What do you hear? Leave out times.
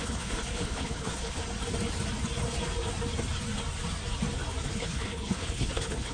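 Rainwater running steadily down through a street storm-drain grate.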